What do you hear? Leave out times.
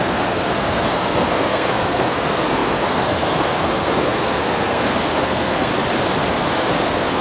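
Mountain stream rushing over boulders in small cascades: a steady, even roar of white water with no change.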